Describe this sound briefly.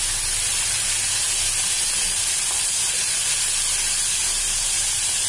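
Sliced onions and green chillies sizzling steadily in hot oil in a pan as they sauté on low flame, with a spoon stirring them now and then.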